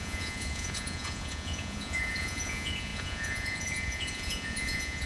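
Wind chimes ringing in the breeze, scattered clear notes at several different pitches with no steady beat, over a low rumble of wind on the microphone.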